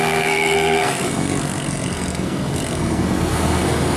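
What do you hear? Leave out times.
Race-tuned automatic scooter engine revving hard as it accelerates along the track, its pitch climbing in about four separate pulls.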